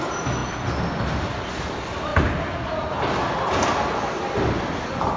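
Bowling alley din: balls rolling down the lanes and pins clattering, with a sharp knock about two seconds in.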